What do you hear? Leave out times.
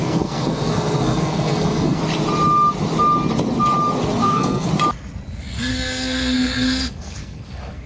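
Ready-mix concrete truck's diesel engine running with a steady drone.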